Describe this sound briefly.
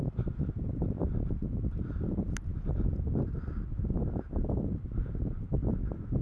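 Wind buffeting the camera microphone.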